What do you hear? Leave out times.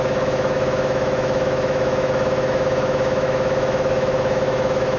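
Steady machine hum with a constant whine, unchanged in pitch and level.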